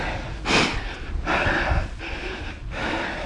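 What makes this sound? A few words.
breathing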